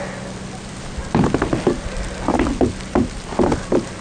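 Footsteps on fresh snow over a wooden deck: a run of irregular sharp crunches and knocks starting about a second in.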